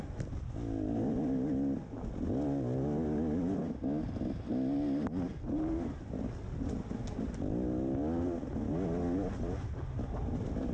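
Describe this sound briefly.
KTM 300 XC single-cylinder two-stroke dirt bike engine, revving up and down without a break as the throttle is worked.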